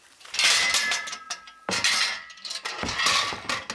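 Metal climbing-anchor hardware clinking and rattling in three loud bursts as force is applied to the anchor, with a faint metallic ring.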